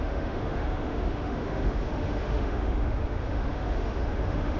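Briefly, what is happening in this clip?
Car driving at a steady pace: a continuous low rumble of engine and tyre road noise.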